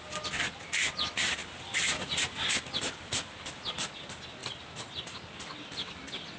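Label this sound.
chirps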